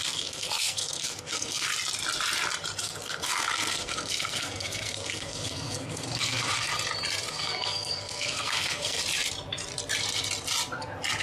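Butter paper crinkling and rustling as it is peeled off a baked cake, in an irregular run of crackles.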